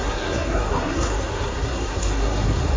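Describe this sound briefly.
Small birds chirping in a bamboo thicket: short, high calls scattered through.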